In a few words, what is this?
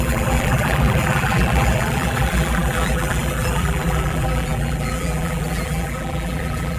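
tractor engine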